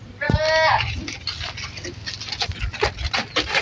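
A goat bleats once about half a second in, a short wavering call, followed by scattered light clicks and taps.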